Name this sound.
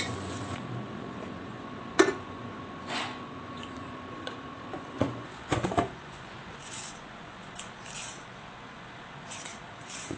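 vegetable peeler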